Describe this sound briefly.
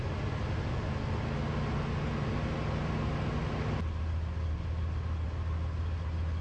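1977 Ford LTD's V8 engine running steadily at low speed while the car is slowly backed up.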